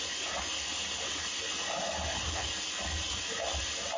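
Electric hand mixer running steadily, its beaters whirring through a bowl of batter to break up a stubborn lump of butter. A couple of brief knocks near the end.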